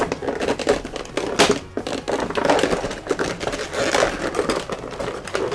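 Clear plastic blister packaging crackling and crinkling as a large action figure is worked loose from it, with irregular sharp snaps throughout.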